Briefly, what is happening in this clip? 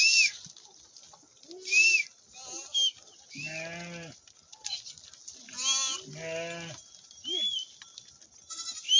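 A mixed flock of sheep and goats bleating, with many separate calls one after another, some low and some high, several with a wavering tremble.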